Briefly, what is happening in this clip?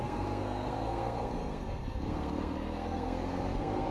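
Motocross bike engine pulling hard under acceleration.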